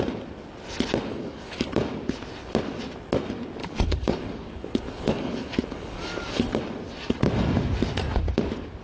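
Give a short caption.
Fireworks display.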